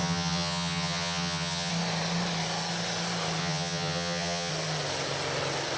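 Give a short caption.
International Harvester 1066 pulling tractor's diesel engine running loud at full throttle as it drags the weight sled down the track, with a steady engine note.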